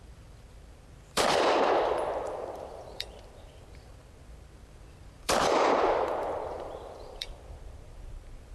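Two 9mm pistol shots from a Lone Wolf Arms Dusk 19, about four seconds apart, each ringing out in a long echo across the range. A faint sharp tick follows each shot.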